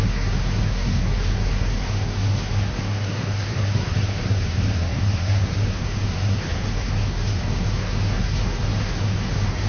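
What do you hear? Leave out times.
Heavy rain driven by strong wind: a steady hiss of rain over a continuous low rumble.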